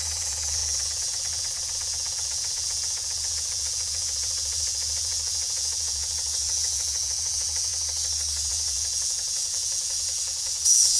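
Small toy steam engine boiler hissing steadily with escaping steam. Near the end its little steam whistle gives two short, shrill toots, much louder than the hiss.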